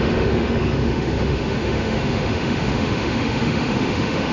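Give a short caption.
Steady rushing of the swollen Emme as the front of a flood surge carrying driftwood and logs pours past, a low noisy rumble without any clear pitch.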